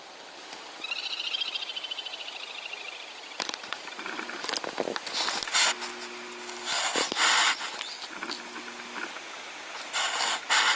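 A little grebe's fast pulsing trill, lasting about two seconds. After it comes a series of sharp clicks and rustling bursts, with two short low hums.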